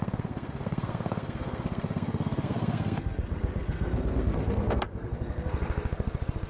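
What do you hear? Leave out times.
Small engine of a 1952 Guiller scooter running while ridden, its pitch rising and falling with the throttle, heard across several cut-together shots.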